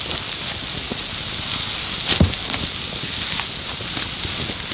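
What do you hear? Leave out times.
Pieces of beef sizzling on a hot stone in a campfire, a steady high hiss, with scattered clicks and scrapes from a knife blade turning the meat on the stone.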